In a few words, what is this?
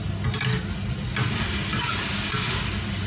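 stir-frying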